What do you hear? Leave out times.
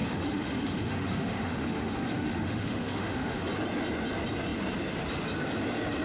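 Union Pacific intermodal double-stack freight cars rolling past over the grade crossing: steady, loud wheel-and-rail noise with clickety-clack of the wheels over the rail joints. The crossing's Griswold mechanical bells ring on underneath.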